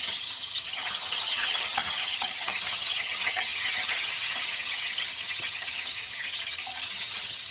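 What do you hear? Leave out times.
Rohu fish steaks sizzling in hot oil in a wok, with a few sharp taps and scrapes of a spatula as the fried pieces are lifted out.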